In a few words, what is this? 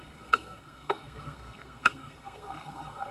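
stylus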